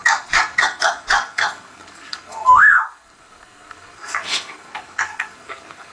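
African grey parrot calling: a quick run of about seven short, harsh calls, then a loud rising whistle about three seconds in, followed by a few softer calls.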